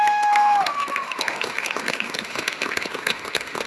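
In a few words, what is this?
applause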